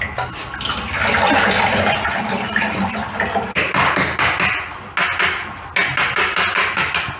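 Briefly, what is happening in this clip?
Boiled bottle gourd cubes and their cooking water poured from a pressure cooker into a stainless steel mesh strainer, the water splashing and draining through.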